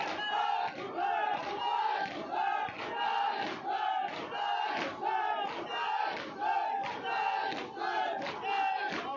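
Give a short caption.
A crowd of men chanting a noha in unison while beating their chests in matam.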